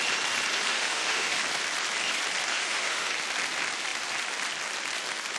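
Live audience applauding, a steady clapping that slowly dies down toward the end.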